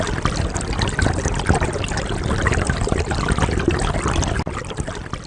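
River water trickling and splashing: a steady rush dotted with many small splashes. It drops off abruptly about four and a half seconds in and is quieter after that.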